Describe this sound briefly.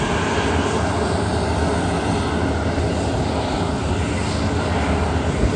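Military jet aircraft engines running steadily.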